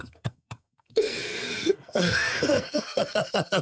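Hearty laughter in quick rhythmic bursts, opening with a breathy, cough-like burst just over a second in.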